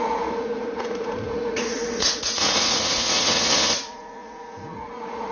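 Gasless flux-core MIG welder arc on steel plate: two brief arc strikes about one and a half seconds in, then a steady loud hiss of a short weld run for about a second and a half that cuts off suddenly.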